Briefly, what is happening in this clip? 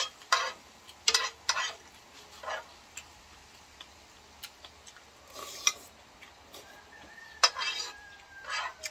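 Noodles and broth being slurped and eaten in clusters of short bursts.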